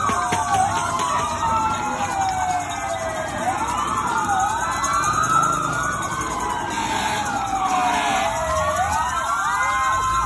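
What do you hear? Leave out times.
Several emergency-vehicle sirens wailing at once, their slow rising and falling sweeps overlapping.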